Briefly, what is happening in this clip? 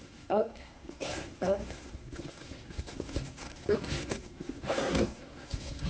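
Zipper of a sports bag being pulled shut in a series of short, uneven strokes.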